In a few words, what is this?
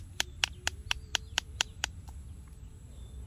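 clicking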